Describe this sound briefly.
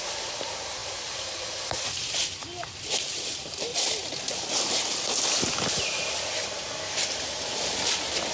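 Footsteps and rustling as someone pushes through dense, large-leaved undergrowth.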